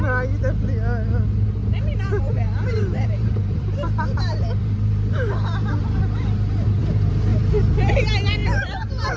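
Small gasoline engine of an Autopia ride car running with a steady low drone as the car moves along the track, with unclear voices and chatter around it.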